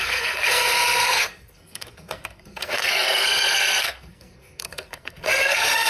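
Cordless power driver with a socket on an extension spinning out the 8mm bolts of a power steering pump's casing: three runs of a steady motor whine, each a little over a second long, with small clicks between runs as it moves from bolt to bolt.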